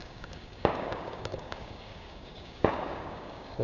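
Two distant gunshots, about two seconds apart, from people shooting on the surrounding mountains, each echoing and dying away in the valley.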